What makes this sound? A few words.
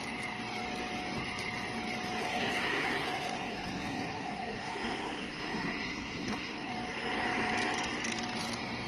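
vacuum cleaner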